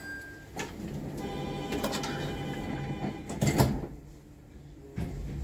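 A two-tone door chime, then the sliding doors of a Nippori-Toneri Liner car running shut for about three seconds and closing with a thud about three and a half seconds in. A shorter low rumble follows about four and a half seconds in.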